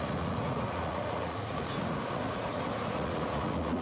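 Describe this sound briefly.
Dense, unbroken roar of live amplified noise.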